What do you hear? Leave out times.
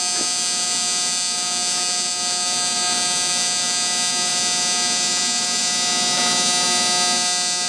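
AC TIG welding arc on a cast-aluminium Polaris jet ski engine intake: a steady, even buzz pitched by the machine's 175 Hz AC frequency.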